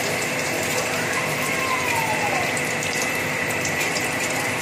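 A breadcrumb-coated soyabean cutlet deep-frying in hot oil in a wok, freshly put in: a steady sizzle with many small crackles and pops.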